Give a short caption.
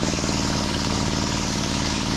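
Large circular saw blade of a homemade sawmill bench running steadily while ripping waru wood planks.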